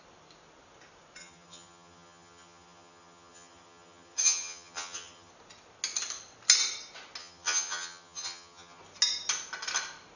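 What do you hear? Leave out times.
Hand tools working on the turbo hardware of a Toyota 2JZ engine.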